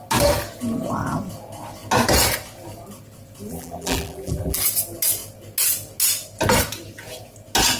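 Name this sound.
pot and utensils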